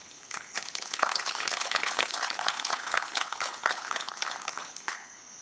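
A small audience applauding. The clapping starts about half a second in and dies away about four and a half seconds in, with crickets chirping steadily behind it.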